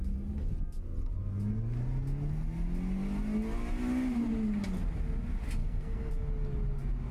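Toyota 2ZZ-GE four-cylinder engine running with a low rumble and revved once. The pitch climbs for about three seconds, peaks about three and a half seconds in, then drops back. The engine runs but is making noises.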